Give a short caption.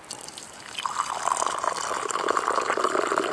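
A thin stream of liquid poured from a height into an earthenware cup, splashing and filling steadily.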